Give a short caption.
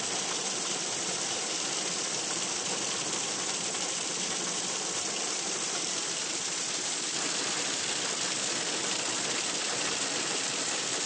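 Hail pelting the car's roof and windscreen, heard from inside the car.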